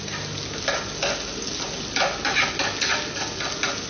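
Chopped garlic, lemongrass and shallots sizzling in oil in a nonstick frying pan, with chopsticks clicking and scraping against the pan at irregular moments as they are stirred.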